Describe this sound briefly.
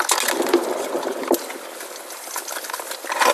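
Guinea pigs moving about their cage.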